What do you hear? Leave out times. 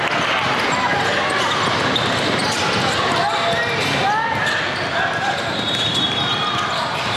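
Basketballs bouncing on portable hardwood courts over a steady babble of many voices in a large, echoing hall, with short high squeaks now and then.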